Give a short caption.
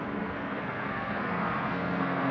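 Car engine running steadily.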